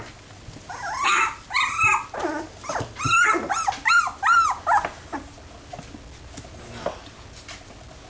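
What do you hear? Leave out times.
17-day-old Labrador puppies yipping and barking in short, high-pitched bursts.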